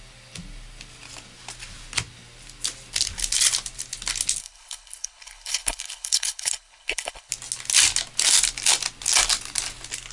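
Foil trading-card pack wrapper being torn open and crinkled by hand, loudest in a run of rips about seven and a half to nine and a half seconds in, with a few light taps of cards being set down on a table.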